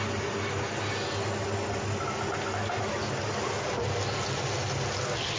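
A steady hiss and low hum with a single knock about three and a half seconds in. Near the end, a louder sizzling starts as cubes of pork fat (shpik) fry in a mix of butter and vegetable oil in a frying pan.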